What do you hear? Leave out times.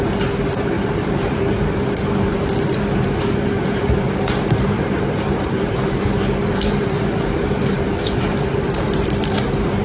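Shrimp being peeled by hand.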